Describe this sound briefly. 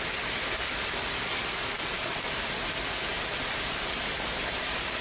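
Waterfall: a steady, even rush of falling water.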